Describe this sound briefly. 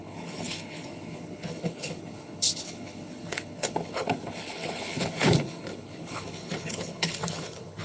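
Refrigerator running with a steady hum, under scattered knocks and clinks of stainless steel bowls on the fridge shelves.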